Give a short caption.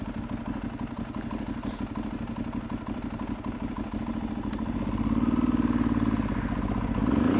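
Ducati 1098S V-twin engine through a full Termignoni exhaust, running at low revs with a lumpy, pulsing beat.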